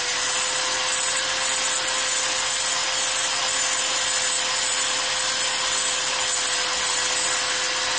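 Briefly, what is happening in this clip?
Handheld electric angle grinder with a 4-inch cup wheel dressing the face of an atta chakki millstone: a steady motor whine over harsh grinding noise.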